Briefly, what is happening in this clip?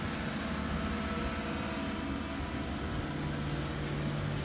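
Tandem steel-drum asphalt roller running steadily with a low engine hum as it rolls over fresh asphalt.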